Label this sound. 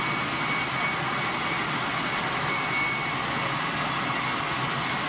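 machine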